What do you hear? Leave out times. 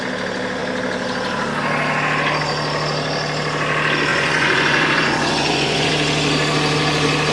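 TYM T264 compact tractor's diesel engine idling steadily.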